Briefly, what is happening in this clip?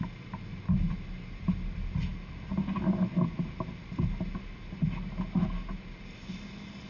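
Footsteps and hollow knocks on a bare fiberglass boat hull.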